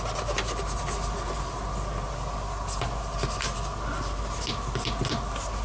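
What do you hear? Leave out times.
A small metal tool scratching and clicking against the contacts of a mains lead's socket as they are squeezed together to grip the pins tighter, a fix for a loose connection that made the radio cut out. Faint scattered ticks.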